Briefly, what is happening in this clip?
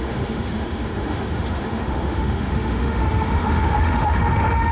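Loaded coal hopper cars of a freight train rolling past, steel wheels clacking over the rail joints with a few brief squeals.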